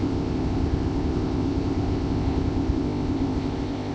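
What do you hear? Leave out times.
Mercedes-Benz Conecto G articulated city bus under way, heard from inside the passenger cabin: its Mercedes-Benz OM 457 LA 12-litre straight-six diesel runs steadily under a haze of road and tyre noise.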